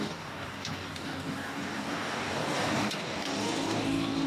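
A motor vehicle's engine running, its hum growing louder from about halfway through, with a few light clicks of small bolts and the aluminium trim panel being handled.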